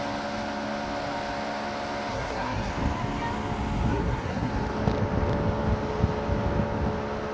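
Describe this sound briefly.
Motorboat engine running steadily at speed, with the rush of water churning in the wake.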